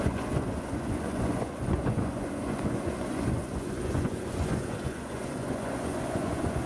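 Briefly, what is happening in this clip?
Airbus H125 (AS350 B3e Esquilo) helicopter, driven by its single Arriel 2D turboshaft, lifting off and climbing away: main-rotor blade chop over a steady high turbine whine.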